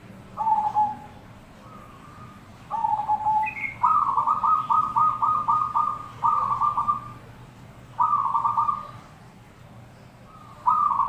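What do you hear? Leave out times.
Zebra dove (perkutut) cooing.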